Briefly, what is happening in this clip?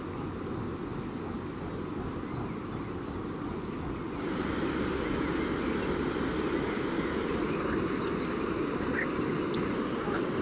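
Evening riverbank ambience: a steady low background hum.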